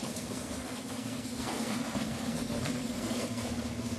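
High-pressure washer running steadily with an even hum, its spray gun jetting water onto a car with a hiss.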